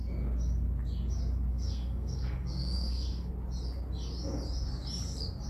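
A small bird chirping over and over, a short high chirp about two or three times a second, over a steady low rumble.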